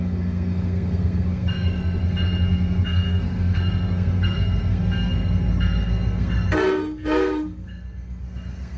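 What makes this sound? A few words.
train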